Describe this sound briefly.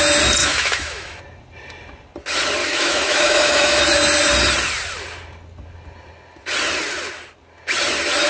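Cordless drill boring through thin plywood to cut a slot.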